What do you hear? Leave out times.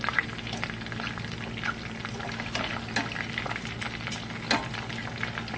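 Battered chicken pieces deep-frying in hot vegetable oil in a skillet: a steady sizzle full of small crackling pops.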